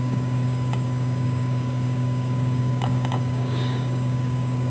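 Low steady electrical hum with a few faint, soft clicks from working a computer's keyboard and mouse, two of them close together a little after three seconds in.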